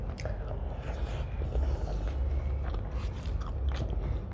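Close-up chewing and mouth sounds of eating omelette curry and rice by hand, with irregular small clicks and wet crackles, over a low steady hum.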